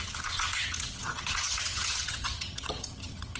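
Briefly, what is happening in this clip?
Close-miked eating of shell-on seafood: crisp crunching and cracking as the shells are bitten.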